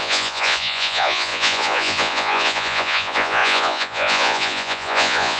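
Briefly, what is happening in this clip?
Movie firefight soundtrack: rapid bursts of automatic rifle fire and single gunshots, with men shouting in between.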